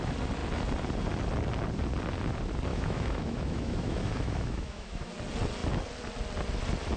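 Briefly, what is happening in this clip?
Walkera Tali H500 hexacopter's motors and propellers running in flight, a steady whirring hum under heavy wind buffeting on the camera's microphone.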